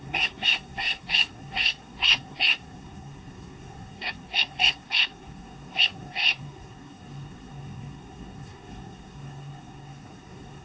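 A bird calling in two rapid runs of loud, sharp repeated notes, about three a second: nine notes, a pause, then six more.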